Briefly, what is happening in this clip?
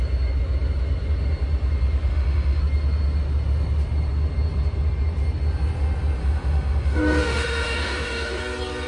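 Union Pacific diesel locomotives running past with an intermodal train: a loud, steady engine rumble.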